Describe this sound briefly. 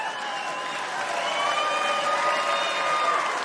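Live audience applauding after a punchline, with a few cheers riding over the clapping.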